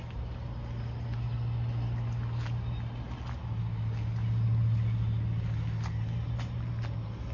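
An engine running steadily with a low hum, a little louder around the middle, with a few faint clicks.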